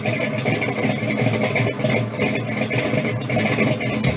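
A car engine idling with a rapid, even firing beat.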